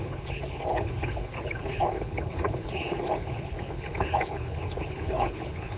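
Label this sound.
kayak paddling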